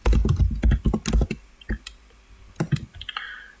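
Computer keyboard typing: a quick run of about ten keystrokes in the first second and a half, then a couple more clicks near three seconds in.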